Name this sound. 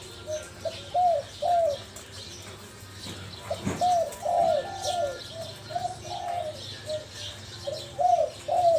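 dove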